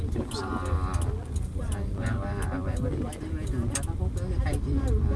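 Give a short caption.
Inside a moving car: a steady low rumble from the engine and road.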